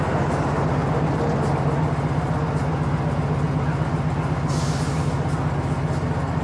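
GT40 replica's engine idling with a steady, lumpy low rumble. A short hiss cuts in about four and a half seconds in.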